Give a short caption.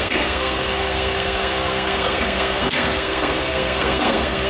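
Scattered sharp metallic clicks and knocks of hand tools and bolts as inner fender bolts are fitted.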